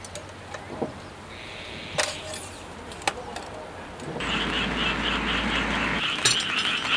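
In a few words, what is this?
frog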